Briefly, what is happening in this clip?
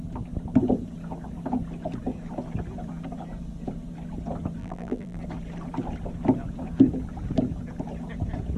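Boat motor running with a steady low hum while trolling, with small waves slapping irregularly against the hull.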